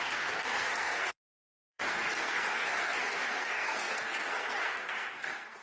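Audience applauding, a dense clatter of many hands clapping. It breaks off completely for well under a second about a second in, then resumes and dies away near the end.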